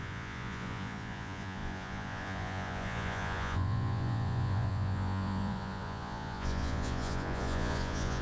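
4x4 vehicle driving on a dirt track, its engine running with a steady low hum over tyre and road noise. The sound changes abruptly twice, about four and about seven seconds in.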